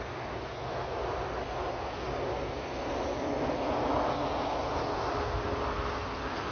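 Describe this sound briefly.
Boeing 737 MAX 8 airliner on approach.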